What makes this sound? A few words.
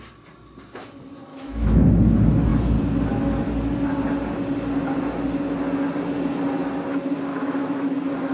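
sound effect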